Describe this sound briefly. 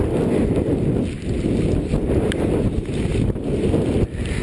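Wind buffeting the microphone of a skier's camera during a fast downhill run in a snowstorm: a loud, unsteady, deep rumble with a few brief lulls.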